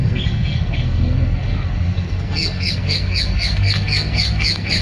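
A bird calls a quick run of about eleven short, falling notes, roughly four a second, starting about halfway in. Fainter chirps come before it, and a steady low rumble runs underneath.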